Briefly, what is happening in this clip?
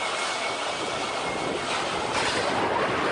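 Tornado wind and driven rain against a storefront's glass windows, heard from just inside the building: a loud, steady rushing noise with no let-up.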